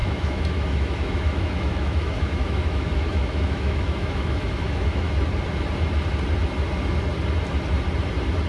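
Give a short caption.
Steady noise inside a taxiing Boeing 777: a deep low rumble under a constant whine from the idling engines and air systems.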